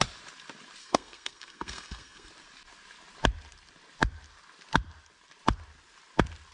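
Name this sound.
chopping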